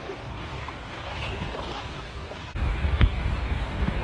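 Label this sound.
paddle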